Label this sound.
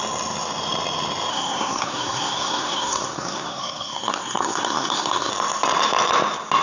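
sodium reaction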